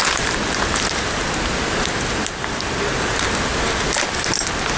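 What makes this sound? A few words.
handling noise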